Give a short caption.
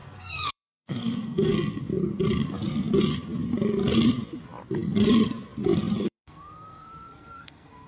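An animal roaring.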